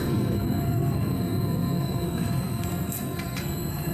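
Factory machinery running: a steady mechanical hum and hiss with a few short clicks about three seconds in.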